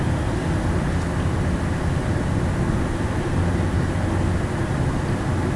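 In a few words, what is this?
background noise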